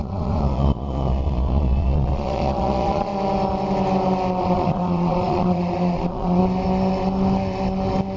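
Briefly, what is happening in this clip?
DJI Phantom 2 quadcopter's electric motors and propellers humming, heard up close from a camera mounted on the drone.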